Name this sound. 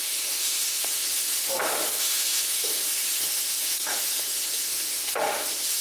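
kitchen faucet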